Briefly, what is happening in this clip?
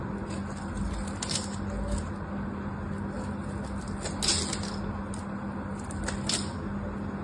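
Craft knife shaving and cutting into a dry bar of soap: scraping and crackling as flakes break off, with a few sharper cracks.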